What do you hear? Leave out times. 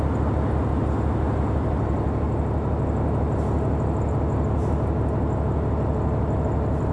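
Ship's engine machinery running with a steady low rumble and a fast, even pulse.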